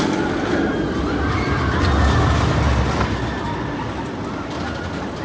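Steel roller coaster train rumbling along its track overhead, swelling to its loudest about two seconds in and then fading.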